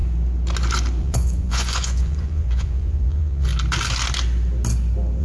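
Loose metal-tabbed power MOSFETs in TO-220 packages clinking and rattling against each other as a hand stirs through a plastic box of them, in irregular bursts of jingling clicks.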